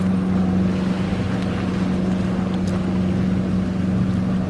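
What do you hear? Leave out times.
Steady machinery hum from the destroyer escort DE-229 Abukuma's engines as the warship passes, one constant low drone with fainter overtones, with wind rumbling on the microphone.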